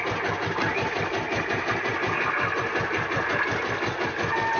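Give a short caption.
Small fishing boat's engine running steadily, a rapid even chugging.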